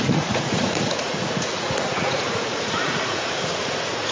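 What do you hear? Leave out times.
Light crackling and rustling of dry leaf litter as monkeys move about on it, over a soft outdoor wind haze.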